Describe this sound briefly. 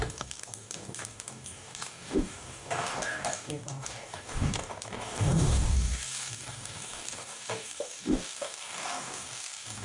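Cumin seeds sizzling in hot oil in a kadhai, with a steady frying hiss.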